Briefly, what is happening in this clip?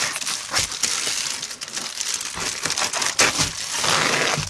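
A padded plastic mailer being torn open and handled.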